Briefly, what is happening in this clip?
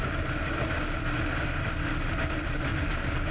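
Sport motorcycle engine running steadily at cruising speed, heard from on the moving bike, with a dense rush of road and wind noise beneath it. Its pitch stays constant throughout.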